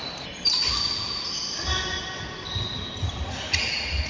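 Badminton players' shoes squeaking and feet thudding on an indoor court floor.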